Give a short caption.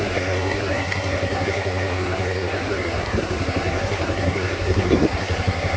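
Low, steady rumble of a distant diesel passenger train running along the line.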